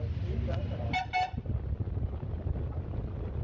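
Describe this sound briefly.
Two short vehicle horn honks.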